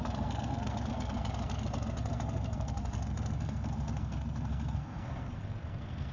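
Camaro's twin-turbo 427 cubic-inch LS V8 idling with a choppy, uneven beat. The low rumble eases off about three-quarters of the way through.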